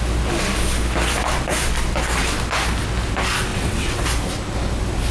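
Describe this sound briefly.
A handful of soft, irregular taps and scuffs over a low steady room hum, from a toddler shifting about in oversized sneakers while leaning on a wooden table.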